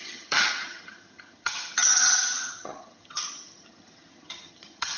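Quarters bounced off a counter and clinking into a drinking glass: a sharp tap about half a second in, then two clinks that ring on for about a second, near two seconds in and near the end.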